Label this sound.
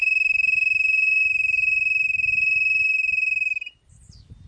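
bird call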